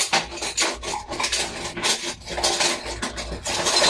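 Kitchen utensil clinking and scraping against a bowl as chopped salad is tossed and mixed, in quick, irregular taps and rubs.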